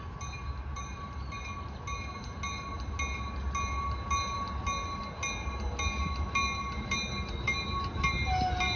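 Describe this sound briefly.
Trinity Railway Express commuter train pulling into a station, its rumble growing louder.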